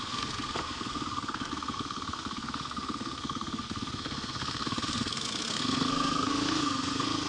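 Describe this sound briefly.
Honda CRF450R's single-cylinder four-stroke engine heard from on board while trail riding.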